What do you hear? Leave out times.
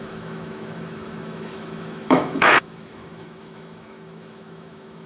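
Hands rubbing homemade balm into the palms and fingers.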